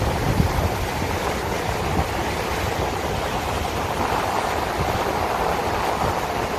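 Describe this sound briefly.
Ocean surf breaking and washing over rocks and sand, a continuous rush of water, with occasional gusts of wind buffeting the microphone.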